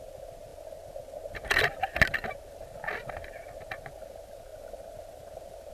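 Underwater river recording: a steady mid-pitched hum, with a cluster of sharp knocks and scrapes about one and a half seconds in, a smaller one a second later, and a few faint ticks after.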